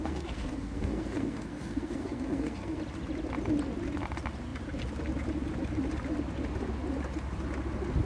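Many racing pigeons cooing at once, their overlapping coos forming a steady, continuous chorus.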